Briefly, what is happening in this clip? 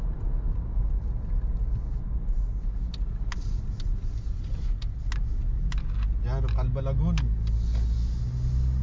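Steady low rumble of a car driving on a paved road, heard from inside the cabin: tyre and engine noise.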